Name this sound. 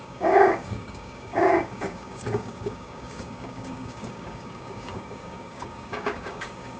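dog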